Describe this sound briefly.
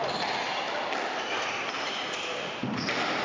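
Squash rally: the ball repeatedly struck by rackets and smacking off the court walls, with court shoes squeaking on the wooden floor, over a steady murmur of voices in the hall.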